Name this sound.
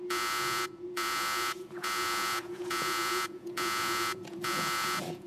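alarm clock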